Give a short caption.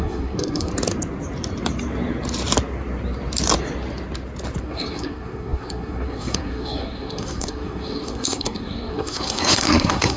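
Clear plastic sheeting crinkling and tearing as it is slit with a utility knife, with scattered sharp crackles.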